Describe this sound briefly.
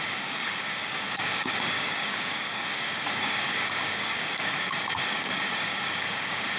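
Scattered light clicks and taps of a metal loom hook against the plastic pegs of a Rainbow Loom as rubber bands are looped up, irregularly spaced, over a faint steady hiss.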